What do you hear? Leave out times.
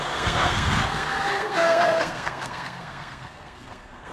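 Radio-controlled jet boat on a 6S LiPo, its electric motor and jet drive running under throttle: a wavering whine over a rushing hiss.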